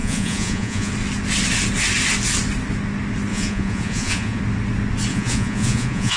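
Thin plastic food-prep glove rustling as it is pulled onto a hand, with one sharp click a little after six seconds in, over a low steady hum.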